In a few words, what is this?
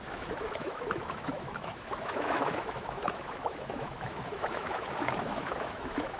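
water waves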